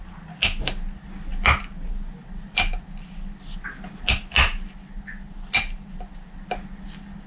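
Sharp, irregular clicks and knocks of hand tools and metal parts being handled during work on the outboard's water pump, about eight in all, over a faint steady hum.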